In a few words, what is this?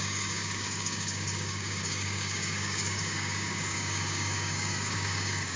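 tractor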